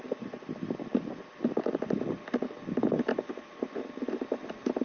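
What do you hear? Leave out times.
Old silicone sealant being scraped and picked off the metal flashing and screws around a roof-mounted stovepipe flue: irregular scraping strokes and small clicks.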